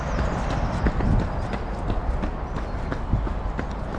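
A runner's footfalls on a tarmac park path, a steady rhythm of soft thuds, with wind rumbling on the microphone.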